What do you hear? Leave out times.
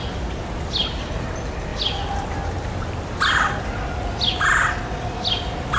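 Male red-bellied woodpecker calling.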